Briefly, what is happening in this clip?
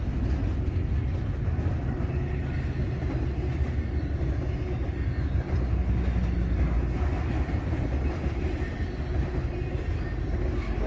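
Intermodal freight train cars rolling past close by: a steady low rumble of steel wheels on rail.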